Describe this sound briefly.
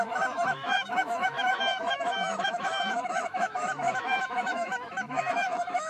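Hunters' Canada goose calls blown hard in a rapid, overlapping stream of honks and clucks, nearly without pause, calling a high flock of migrating geese down to the decoys.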